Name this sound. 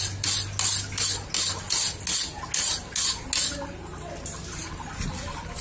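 scrub brush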